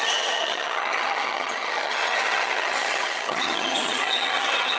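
Badminton play on several courts echoing in a large hall: sharp racket hits on shuttlecocks and short squeaks of shoes on the court mats, over a background of voices.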